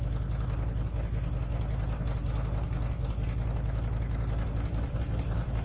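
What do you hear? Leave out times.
Cruiser motorcycle engine idling steadily while stopped, a constant low rumble with no revving.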